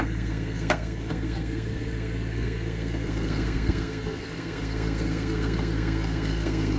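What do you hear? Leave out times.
Heavy diesel machinery engines running, a steady low drone with a few sharp knocks scattered through.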